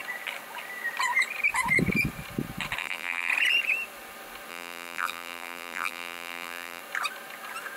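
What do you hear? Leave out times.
Spiny-cheeked honeyeater singing faint liquid, gurgling whistles.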